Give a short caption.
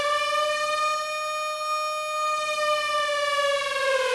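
Air-raid siren wailing.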